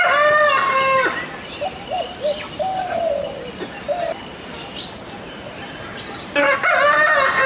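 A rooster crowing twice, each crow about a second and a half long with a drawn-out, falling end. The first crow opens the sound and the second comes near the end. Shorter, quieter calls come in between.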